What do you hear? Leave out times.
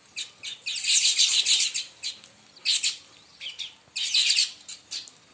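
A flock of baya weavers chattering in bouts of rapid, high chirps, with short quieter gaps between the bouts.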